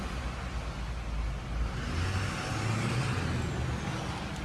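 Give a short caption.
Diesel truck engine running with a steady low rumble, heard from inside the cab while driving slowly, with passing traffic swelling by several times.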